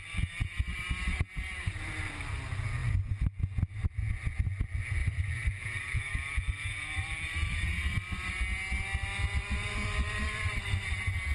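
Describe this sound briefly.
Racing kart engine at full throttle, heard from on board. Its pitch climbs steadily along each straight and drops quickly when the driver lifts for each corner, repeating several times, over a constant low rumble.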